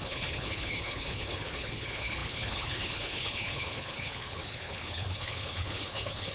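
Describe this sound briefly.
Union Pacific double-stack container train rolling past.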